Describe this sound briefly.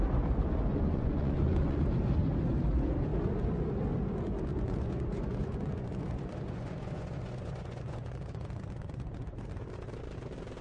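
Rocket launch roar.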